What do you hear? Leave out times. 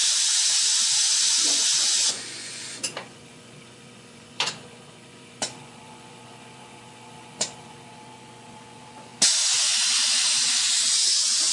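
Nutek end-of-line PCB unloader cycling.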